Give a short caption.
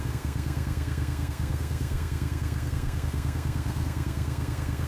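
Suzuki SV1000S's 90-degree V-twin running steadily at low revs, idling at a stop.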